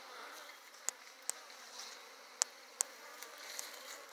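Honeybees buzzing steadily around an open hive during an inspection, with a few sharp clicks scattered through and a quick run of them near the end.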